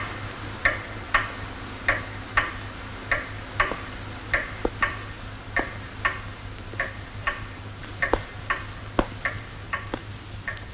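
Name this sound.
clock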